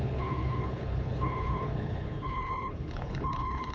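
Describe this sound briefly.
Semi-truck tractor's diesel engine running while the truck moves.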